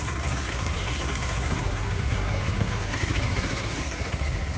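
Auto-rickshaw engine idling steadily, a low pulsing drone heard from inside the rickshaw's cabin.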